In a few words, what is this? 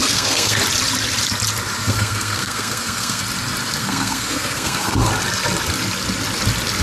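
sink water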